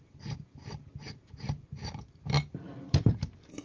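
Ratcheting rivet nut tool being worked loose and unthreaded from a freshly set M10 rivet nut in a steel plate: irregular clicking and scraping of metal parts, with two louder knocks a little past halfway.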